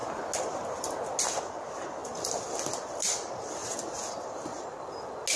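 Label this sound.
twigs snapping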